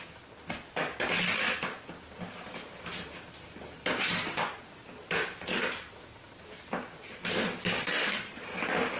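Metal spoon stirring chunky salsa in an aluminium foil tray: irregular scrapes and clinks of the spoon against the thin foil, with quieter pauses between strokes.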